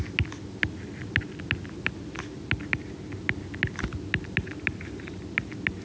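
Stylus tapping and ticking against a tablet screen during handwriting, a few irregular ticks a second, over a faint steady low hum.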